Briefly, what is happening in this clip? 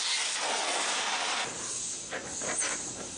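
Handheld gas torch flame hissing as it plays over a knife handle, with scattered crackles and clicks.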